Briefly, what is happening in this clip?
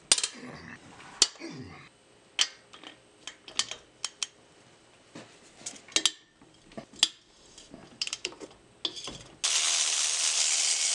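Metal tools clinking and knocking against a Harley-Davidson Twin Cam engine's top end as it is taken apart.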